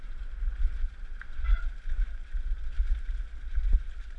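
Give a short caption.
Wind buffeting and bumping on a helmet-mounted camera microphone during a fast mountain bike descent over a rough dirt trail, heard as a heavy, uneven rumble. A steady high whine runs underneath.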